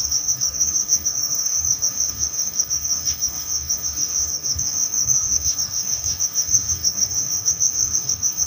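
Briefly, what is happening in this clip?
A cricket trilling continuously in a fast, even, high-pitched pulse.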